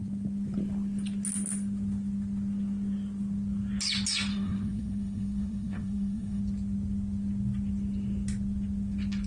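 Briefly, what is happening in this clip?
Clear plastic cat ball toy with beads inside rattling in a few short bursts as a kitten paws it.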